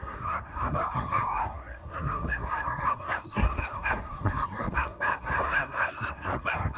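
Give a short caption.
A team of Greenland sled dogs yelping, whining and howling all at once, many high cries overlapping without a break.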